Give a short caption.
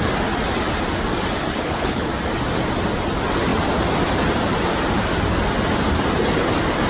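Ocean waves: a steady rush of water with slow, gentle swells in loudness.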